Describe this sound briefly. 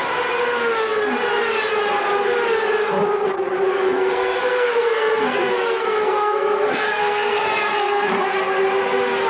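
Several CART Indy cars' turbocharged V8 engines running at high revs as they race past, many engine notes sliding up and down in pitch together.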